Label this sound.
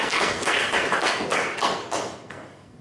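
applause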